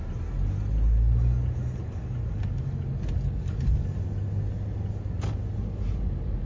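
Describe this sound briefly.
Amtrak Siemens ALC-42 Charger locomotive sounding its horn for a grade crossing.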